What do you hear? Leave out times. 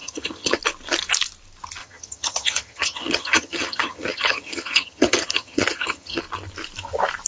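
Crunching and chewing of crispy fried chicken: rapid runs of sharp crunches with a few brief pauses.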